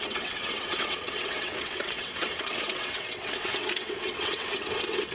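Old rusty push reel mower rolling over grass, its spinning blades whirring and clattering in a fast, steady rattle.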